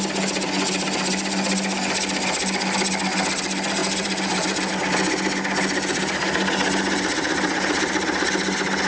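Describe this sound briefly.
Wood lathe running at low speed while a McNaughton Center Saver coring blade cuts a curved kerf deep into a spinning wet bowl blank.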